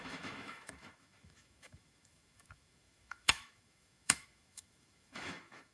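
A backlit photo print and its paper packaging being handled by hand: rustling in the first second, two sharp clicks about a second apart midway, which are the loudest sounds, and another short rustle near the end.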